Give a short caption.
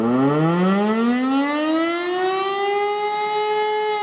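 E57 electromechanical civil-defence siren sounding its test signal.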